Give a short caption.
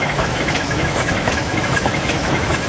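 Steam train running downhill behind S&DJR 7F 2-8-0 locomotive No. 53808: a steady rumble of wheels on rail with clickety-clack over the rail joints and a hiss of steam.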